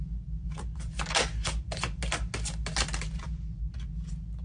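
Oracle cards being shuffled and handled, a quick irregular run of sharp clicks and snaps for about three seconds, then a few fainter ones, over a low steady hum.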